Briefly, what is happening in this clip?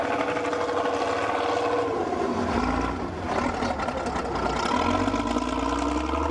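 Six-wheeled off-road trial truck's engine revving hard under load as it climbs a steep dirt bank.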